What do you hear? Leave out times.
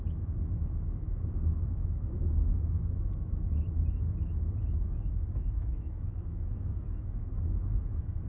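Steady low rumble of a car driving along, engine and tyre-on-road noise, with a few faint high chirps in quick runs now and then.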